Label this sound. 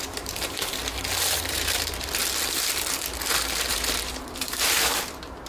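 plastic bag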